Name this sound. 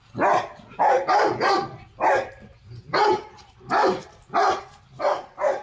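dog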